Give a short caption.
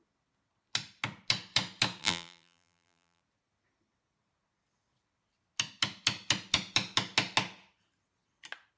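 Wooden mallet striking a chisel to chop out the waste of half-blind dovetail sockets.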